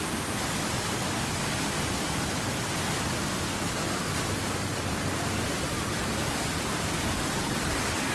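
Fountain water jets spraying up and falling back into the pool, a steady rushing hiss of splashing water.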